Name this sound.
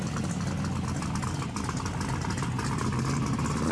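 car engine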